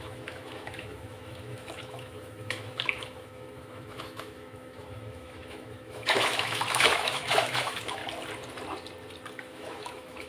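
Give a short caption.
Hands squeezing and stirring soft, watery mud slurry in a plastic basin, with wet squelching and sloshing.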